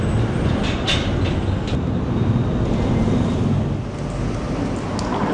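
City street ambience: a steady low rumble of traffic, with a few sharp clicks about one and one and a half seconds in.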